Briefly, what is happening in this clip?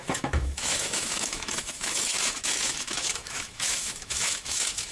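Paper crinkling and rustling faintly in many short, irregular bursts, as it is handled and folded.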